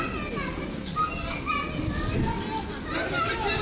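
A young child's high voice talking and calling out in short bursts.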